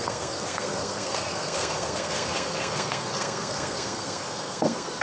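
Steady insect buzz, with a few faint clicks and one short knock about four and a half seconds in as the hydraulic cylinder is fitted to the backhoe arm.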